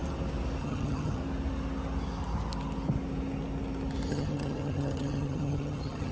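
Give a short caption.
Ford F550's 6.7 L Power Stroke diesel idling with a steady low hum.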